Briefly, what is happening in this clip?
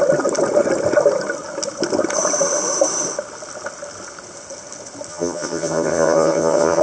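Scuba diver breathing through a regulator underwater.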